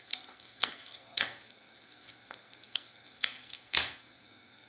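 Hard plastic trading-card cases clicking and clacking against one another as cards are cased and stacked: a string of sharp, irregular clicks, two of them louder, about one and a half and four seconds in.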